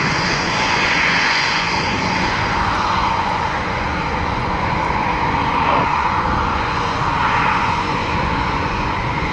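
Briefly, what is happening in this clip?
Military jet engines running for the whole stretch: a steady, loud rush of jet noise with a constant whine running through it.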